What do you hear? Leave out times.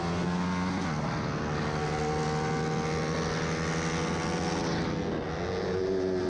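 Yamaha R15 V3's 155 cc single-cylinder engine at high revs, heard from the rider's seat with wind rush.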